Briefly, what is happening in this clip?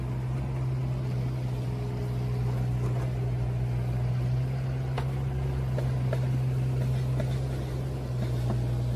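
Compact construction machines, a mini excavator and a tracked mini loader, with their engines running steadily as they dig and move dirt.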